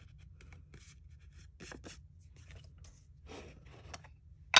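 Light rustling and tapping of a kraft-paper piece and craft supplies being handled on a tabletop, with one sharp click near the end as a plastic ink pad is opened.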